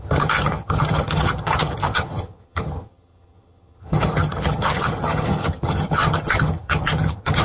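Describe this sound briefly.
A thin plastic pry card scraping and clicking in irregular bursts as it is worked under a glued-in MacBook Pro battery cell, cutting through adhesive strips softened with acetone.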